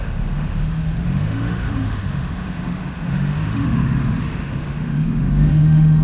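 A motor vehicle's engine running at low revs as it manoeuvres, its pitch wavering at first, then holding steadier and getting louder from about five seconds in.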